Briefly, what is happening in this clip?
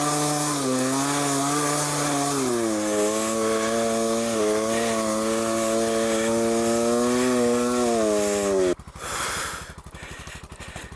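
Scattered light knocks and rustles.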